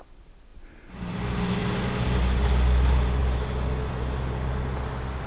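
A motor vehicle's engine hum with road hiss over it. It comes in about half a second in, is loudest midway and dies away near the end, like a vehicle passing.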